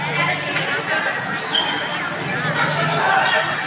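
Spectators' voices talking and calling out around a basketball court, with a basketball bouncing on the court floor.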